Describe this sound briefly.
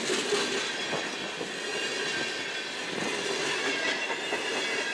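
Freight cars of a long train rolling past close by: steel wheels clacking over the rail joints, with a steady high wheel squeal running underneath.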